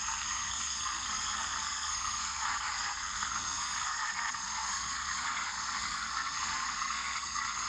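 Abrasive media blaster running continuously: the nozzle's steady, loud hiss of compressed air and grit striking the bare steel of a Mk1 Ford Transit's front bodywork.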